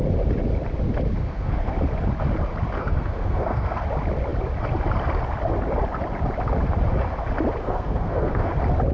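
A heavy stream of rain-swollen water rushing steadily, mixed with wind buffeting the microphone.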